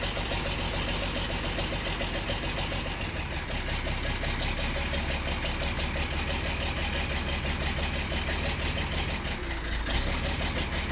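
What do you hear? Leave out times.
Finn-Ursus 1224's turbocharged six-cylinder diesel engine running steadily, still cold just after a cold start at −7 °C, heard from inside the cab.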